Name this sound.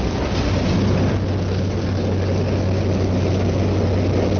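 propeller plane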